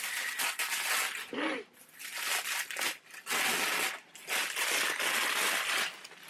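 Thin pink wrapping being pulled off a book and crumpled by hand: a run of irregular rustling, crinkling bursts.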